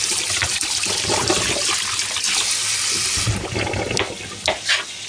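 Kitchen tap running full into a stainless steel sink, the stream splashing on a metal colander, then shut off about two-thirds of the way through. A few separate knife clicks on a plastic cutting board follow near the end.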